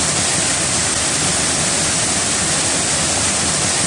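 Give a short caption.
Waterfall pouring onto rock, a steady rush of falling water.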